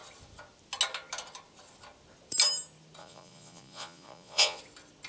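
Steel spanner clinking on a nut and bolt as a lock nut is worked loose: four separate metallic clicks, the loudest about two and a half seconds in.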